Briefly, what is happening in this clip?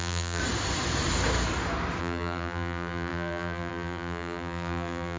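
Scania Omnidekka double-decker bus running, heard from the upper deck.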